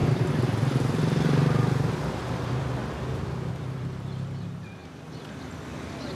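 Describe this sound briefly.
Street traffic.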